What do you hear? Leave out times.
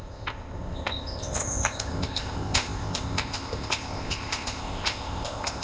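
Outdoor ambience with small birds chirping, a low steady rumble, and scattered short sharp clicks.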